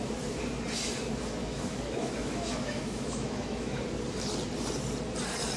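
A man slurping soup and a fish slice off a spoon, a few short noisy slurps with the last near the end, over a steady low rumble.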